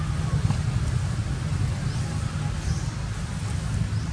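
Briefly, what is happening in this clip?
A steady low rumble, like a running engine or traffic, under a few faint, short high squeaks that fall in pitch.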